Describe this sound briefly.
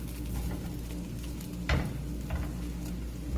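Diced onion and pickles sizzling in a frying pan, with a silicone spatula scraping and clicking against the pan at irregular moments as they are stirred.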